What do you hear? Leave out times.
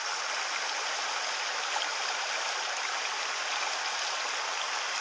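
Mountain stream rushing steadily over rocks.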